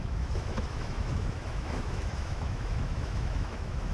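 Fast river current rushing over riffles around a canoe, with heavy wind buffeting the camera microphone.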